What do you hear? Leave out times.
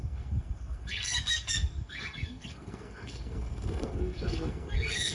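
Small parrots, sun conures and budgerigars, flapping their wings as they land and jostle on a hand, with several shrill, harsh squawks in short clusters.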